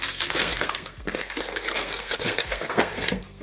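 Brown kraft-paper wrapping being torn open and crumpled by hand, a dense run of irregular crackling and rustling.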